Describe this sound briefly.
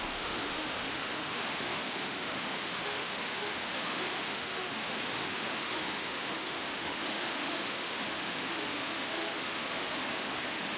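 Waterfall in a rocky gorge: a loud, steady rush of falling water with little bass.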